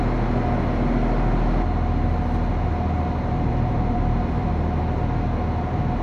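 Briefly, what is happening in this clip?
Irish Rail 22000 Class InterCity Railcar, a diesel multiple unit, standing at the platform with its engines idling. It makes a steady hum with a constant high whine over it.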